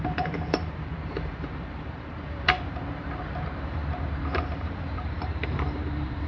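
A few sharp metallic clicks and clinks as hands work on a stationary Wolseley WD8 engine that is not running, the clearest about a half and two and a half seconds in, over a steady low background rumble.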